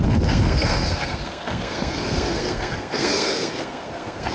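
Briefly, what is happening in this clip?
Rifle shots on a shooting range.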